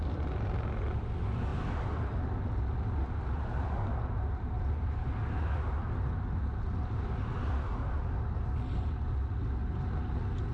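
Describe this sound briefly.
Steady wind rumble on a GoPro action camera's microphone, with tyre hiss on asphalt as a bicycle rolls along at an easy pace.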